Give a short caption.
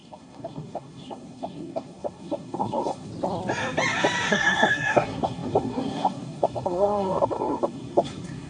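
Chickens clucking in short, repeated notes.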